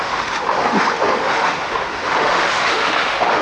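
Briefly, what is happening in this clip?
Sea water sloshing and splashing around a small rowing boat.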